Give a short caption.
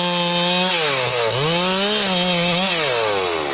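Stihl MS 382 two-stroke chainsaw revving up and down over and over as it cuts branches off a felled teak trunk.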